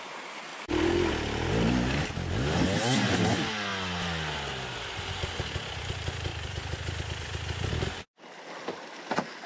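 Enduro motorcycle engine revving, its pitch rising and falling with the throttle as the bike climbs a rocky creek bed. The sound cuts off suddenly near the end.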